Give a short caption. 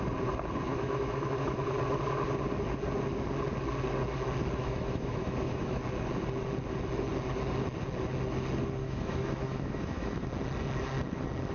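Small quadcopter drone's motors and propellers whining steadily in flight, heard from the camera mounted on it.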